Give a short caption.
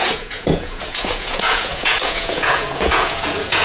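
A cardboard 2020 Donruss Elite card box being torn open and handled: a string of sharp rips, taps and rustles as the box is opened and its foil-wrapped packs are slid out.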